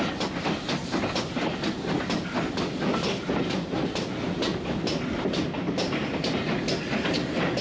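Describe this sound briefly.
GWR Modified Hall 4-6-0 steam locomotive No. 6990 hauling coaches, heard from a carriage window: a steady rhythm of exhaust beats over the rumble and clatter of wheels on the track. The beats come faster and run together later on as the train picks up speed.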